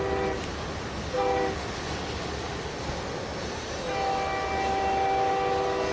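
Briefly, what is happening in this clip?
Freight locomotive's multi-note air horn sounding the grade-crossing pattern from the head end of the train.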